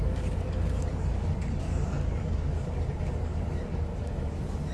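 Interior of a moving MAZ-105 articulated city bus: the engine and running gear give a steady, loud low rumble.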